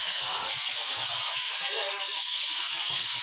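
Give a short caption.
Large remote-control helicopter hovering, its electric motor and spinning rotors making a steady high-pitched buzzing whine.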